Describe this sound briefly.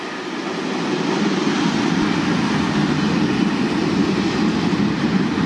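A train passing close by.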